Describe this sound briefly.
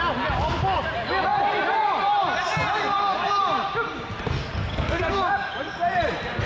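Dodgeball players shouting and calling out over each other, mixed with scattered sharp thuds of rubber dodgeballs hitting players and bouncing on the hardwood court, echoing in a large gym hall.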